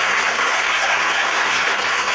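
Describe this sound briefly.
Audience applauding steadily, many hands clapping at the close of a speech.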